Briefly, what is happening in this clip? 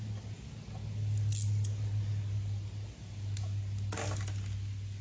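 A steady low hum that swells and dips in level.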